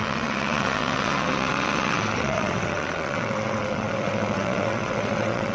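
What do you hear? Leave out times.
Diesel engine of a New Holland 5620 Plus tractor working in wet soil.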